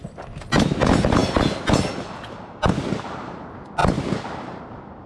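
Several rifles firing together on a range: a rapid, uneven run of about six shots in the first two seconds, then two more single shots about a second apart, each trailing off in echo.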